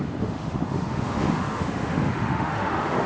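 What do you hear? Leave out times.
Cars passing on a wet road.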